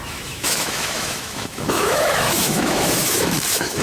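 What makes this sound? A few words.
leaf rustling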